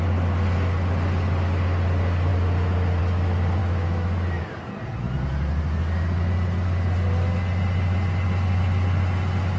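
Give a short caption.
Komatsu D58P crawler bulldozer's diesel engine running steadily as the machine pushes wet soil.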